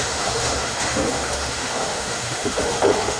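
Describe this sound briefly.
Onion and tomato frying in oil in an aluminium pot, a steady soft sizzle.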